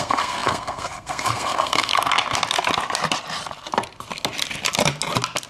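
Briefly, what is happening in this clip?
A small cardboard puzzle box is opened by hand.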